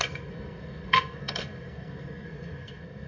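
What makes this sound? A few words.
pressure cooker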